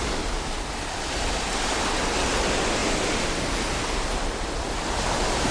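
Rough surf breaking and washing up the beach in a steady rush, with wind rumbling on the microphone.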